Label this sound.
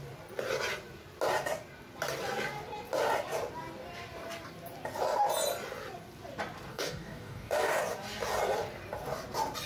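spatula and pot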